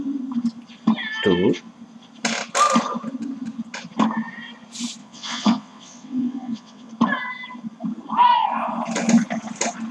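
A tennis rally heard through a TV speaker: racket strikes on the ball about once a second, with the players' short, pitched grunts on their shots.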